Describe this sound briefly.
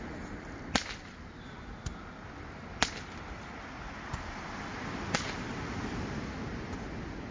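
Fireworks going off.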